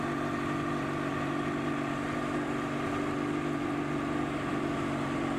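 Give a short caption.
115 hp outboard motor running at a steady, unchanging speed while the boat tows a tube.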